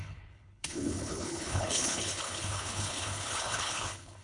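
A low thump, then an American Standard flushometer flushes an American Standard Afwall toilet: a loud rush of water for about three seconds that drops off near the end.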